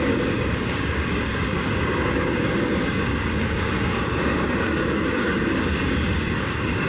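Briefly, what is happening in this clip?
Norfolk Southern intermodal freight train's cars, loaded with semi-trailers, rolling past.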